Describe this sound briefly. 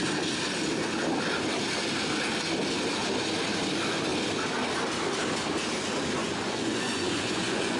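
Freight train of loaded centerbeam lumber flatcars rolling past: a steady, loud rumble and clatter of steel wheels on the rails, with a thin steady squeal riding above it.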